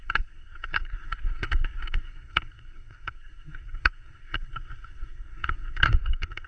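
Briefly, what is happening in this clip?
Mountain bike ride heard through a rider-mounted action camera: a muffled rumble of tyres and wind with frequent sharp clicks and knocks as the bike and camera jolt over a rough, muddy grass trail.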